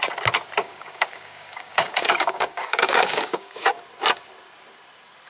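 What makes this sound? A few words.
clicking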